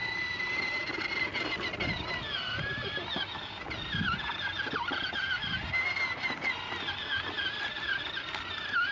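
Electric motor and gearbox of a children's battery-powered ride-on toy ATV whining as it drives. The high whine runs steadily and wavers and dips in pitch as the load changes.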